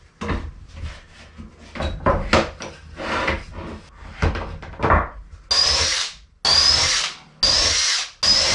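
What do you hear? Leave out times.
Cordless drill driving pocket screws into a plywood box, run in short bursts, each with a rising motor whine.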